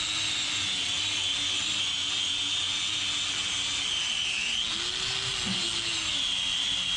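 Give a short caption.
Corded angle grinder with a wire wheel running against the sheet-metal seam of a car's inner fender and frame rail, stripping factory seam filler back to bare metal around a crack.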